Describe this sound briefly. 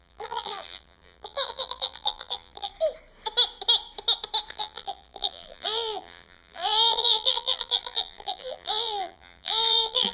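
Baby laughing hysterically in repeated fits with short breaks between them, set off by paper being torn in front of him.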